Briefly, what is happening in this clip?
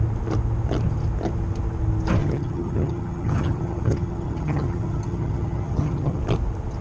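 Irregular light knocks and clicks from handling in a small aluminum boat, over a steady low rumble and a faint steady hum.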